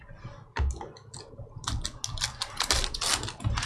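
Trading cards being handled and a foil-wrapped card pack being crinkled and torn open: a few sharp clicks, then rapid crackling from about two seconds in.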